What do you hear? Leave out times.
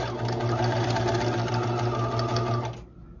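Bernina sewing machine running at a steady speed, top-stitching through fleece.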